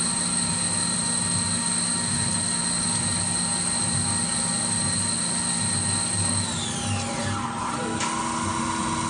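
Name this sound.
milling machine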